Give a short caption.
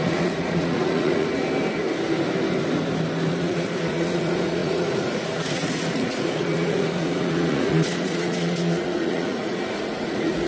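Vacuum cleaner running steadily over a heavily soiled carpet, with scattered crunching crackles as grit and debris are sucked up.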